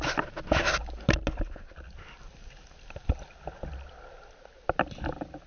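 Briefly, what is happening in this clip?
Water sloshing around an action camera's waterproof housing, heard underwater and at the surface, with frequent knocks and clicks from handling.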